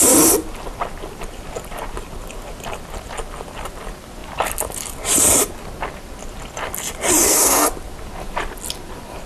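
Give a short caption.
Close-miked chewing of japchae, glass noodles with vegetables, with wet mouth sounds and a few louder noodle slurps.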